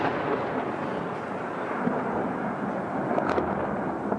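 Long rolling rumble after a heavy shell explosion, slowly fading, with a sharp click about three and a half seconds in.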